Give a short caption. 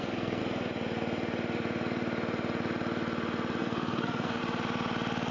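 Petrol engine of a 7¼-inch gauge hydrostatic-drive miniature locomotive running steadily under load as the line climbs, heard from the driving truck.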